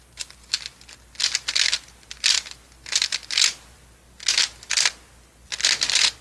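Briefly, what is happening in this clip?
3x3 speed cube being turned very fast by hand: quick bursts of plastic clicking and clacking with short pauses between them.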